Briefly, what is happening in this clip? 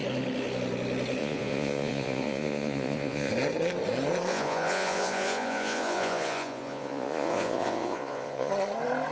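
Drift car engines: first held at steady revs.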